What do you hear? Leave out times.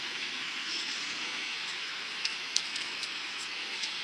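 Steady rushing of falling water.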